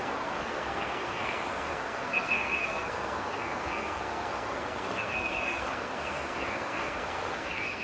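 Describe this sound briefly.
Woodland ambience: a steady hiss under songbirds calling.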